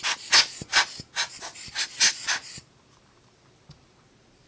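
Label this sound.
air blower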